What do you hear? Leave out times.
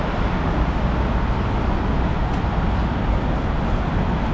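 Steady city traffic noise, a constant low rumble of cars and buses from the street and the elevated roadway overhead.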